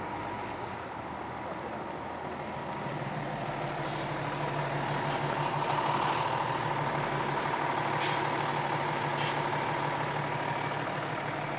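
E-One fire engine's Cummins diesel running as the truck manoeuvres and backs toward its bay, growing louder through the first half. Several short, sharp air-brake hisses are heard, with a steady high tone underneath.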